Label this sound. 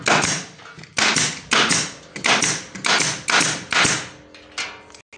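staple gun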